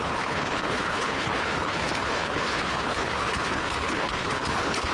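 Heavy rain falling steadily, a dense even hiss, with scattered sharp ticks running through it.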